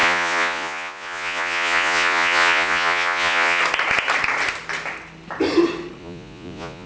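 Audience applauding after a poetry reading. The clapping dips briefly about a second in, then fades out about four and a half seconds in.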